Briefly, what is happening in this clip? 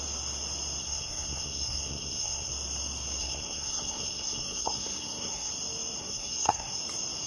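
Crickets chirping in a steady, dense night chorus, high-pitched and unbroken.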